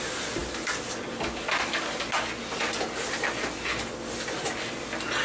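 Light clicks and knocks of items being handled in a countertop dishwasher's rack and door, scattered a second or so apart, with a short rustle near the end.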